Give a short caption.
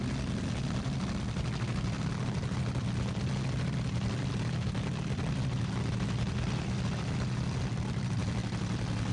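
AA/Fuel front-engine dragsters' supercharged nitro-burning V8 engines idling steadily at the starting line.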